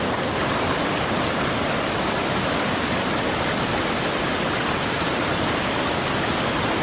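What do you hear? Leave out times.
Shallow stream of water running over beach sand toward the sea, breaking into small standing waves: a steady rushing, babbling flow.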